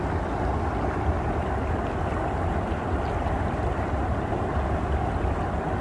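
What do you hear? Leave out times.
Water spilling over a low concrete weir, a steady rushing.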